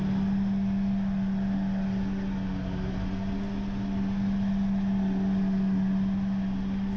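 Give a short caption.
CASE Luxxum 120 tractor's four-cylinder diesel and mower drive running steadily, heard from inside the cab as a loud, even drone.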